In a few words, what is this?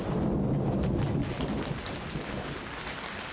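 thunderstorm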